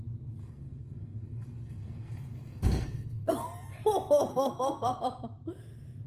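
One sharp knock about three seconds in, as the plastic baby walker bumps against the closet door. A couple of seconds of quick, short, repeated voice-like calls follow.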